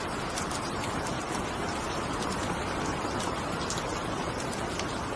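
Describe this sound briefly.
Steady rain falling: an even wash of patter with scattered sharper drips that stand out now and then.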